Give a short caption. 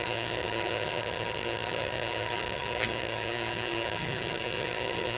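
Milling machine running slowly on a variable frequency drive, with its power feed taking the cutter down into a hard rubber roller: a steady hum with a few held tones.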